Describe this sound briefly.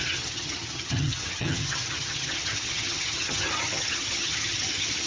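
Sliced onions and shallots sizzling in hot oil in a pan while they are stirred with a spatula for sautéing.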